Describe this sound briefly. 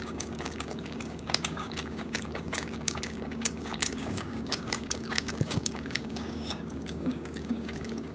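Close-miked eating: chewing, lip smacks and wet clicks as two people eat fried rice and chicken curry with their fingers, over a steady low hum.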